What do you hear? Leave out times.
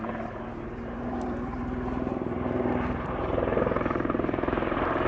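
Eurocopter AS532UL Cougar twin-turbine helicopter in display flight.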